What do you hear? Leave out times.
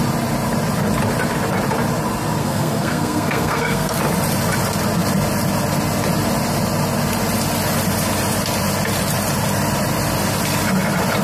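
Komatsu crawler excavator's diesel engine running steadily under load as the bucket works through brush and small trees.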